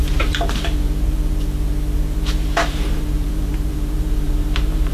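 Steady low electrical mains hum, with a few faint clicks and taps scattered through it.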